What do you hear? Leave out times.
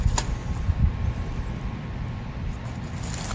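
Low wind rumble and handling noise close to the microphone.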